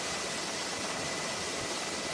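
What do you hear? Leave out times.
MH-60S Seahawk helicopter's turbine engines running, a steady high whine over constant rushing engine and rotor noise.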